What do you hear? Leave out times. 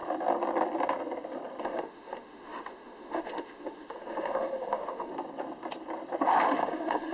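A ball rolling and rattling around the circular plastic track of a cat scratcher toy, batted along by a kitten in several separate bursts with a few sharp knocks.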